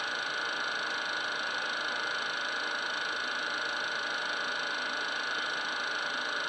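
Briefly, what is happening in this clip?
Steady cockpit noise of a Cessna Citation business jet on final approach: an even hiss of engines and airflow with a constant high whine on top.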